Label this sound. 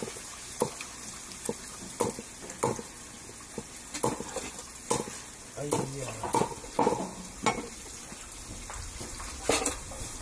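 knocks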